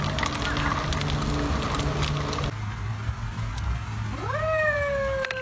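A dog howling: one long call that rises quickly and then slowly falls in pitch, starting about two-thirds of the way in. Before it, a low rumble with scattered light clicks.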